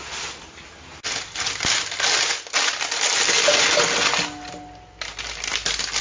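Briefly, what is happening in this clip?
Plastic salad-bag packaging crinkling in repeated bursts.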